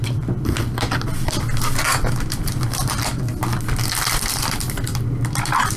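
Foil trading card pack crinkling in the hands as it is handled and torn open: scattered crackles, a sharp click just under one and a half seconds in, and denser crinkling about four seconds in.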